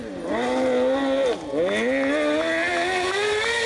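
Kart-cross buggy's engine revving hard on a gravel stage. Its pitch climbs, dips sharply once about one and a half seconds in, then climbs steadily again.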